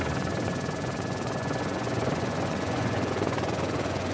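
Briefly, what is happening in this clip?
Helicopter running, a dense rotor and engine noise with a fast low pulsing and thin steady whines.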